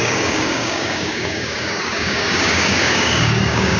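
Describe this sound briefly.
Road traffic of motorcycles and scooters passing close by one after another, each engine swelling and fading as it goes past, with the odd car among them.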